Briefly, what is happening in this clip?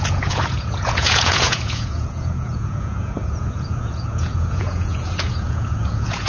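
A hooked snakehead (murrel) thrashing and splashing at the surface as it is played on a rod, in several bursts.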